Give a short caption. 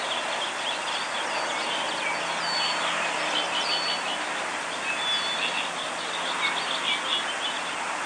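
Many small birds chirping in a dawn chorus over a steady outdoor hiss, with a faint low hum underneath.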